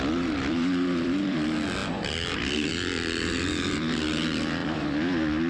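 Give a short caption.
Husqvarna FC450's single-cylinder four-stroke motocross engine revving up hard and backing off over and over.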